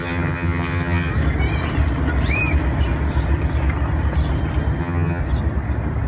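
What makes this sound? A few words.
ambient noise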